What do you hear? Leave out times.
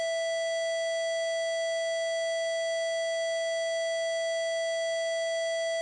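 Siren sounding a loud, steady tone held at one pitch, unwavering, in a siren test.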